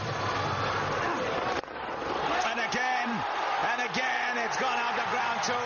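Cricket stadium crowd noise, with many short whoops from spectators that rise and fall in pitch over a steady din. They set in after a sudden cut about two seconds in.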